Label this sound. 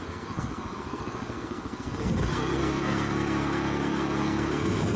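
scooter engine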